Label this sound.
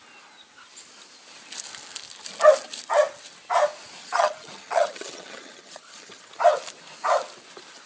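dog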